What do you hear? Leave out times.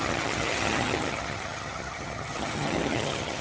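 Small waves breaking and washing up a sandy beach.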